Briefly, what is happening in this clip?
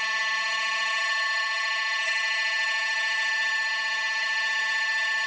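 Wheelock V7001-12 horn/strobe (12 V DC) sounding a steady, continuous horn blare, with only slight skipping as its strobe fires.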